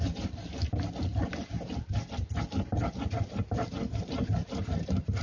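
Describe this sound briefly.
Ulekan pestle grinding rujak sauce in a wide cobek mortar.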